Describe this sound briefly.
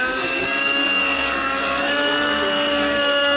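Glow-fuel (nitro) engines and rotors of RC helicopters, an Align T-Rex 600N and an MS Composit Swift, running at high speed as a steady, high whine.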